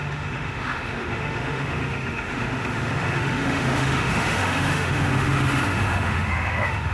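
Carpenter bee buzzing its wings in uneven bouts on the ground, a low hum, unable to take off because of a broken wing.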